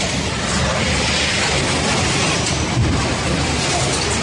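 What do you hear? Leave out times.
Automatic case-packing line running.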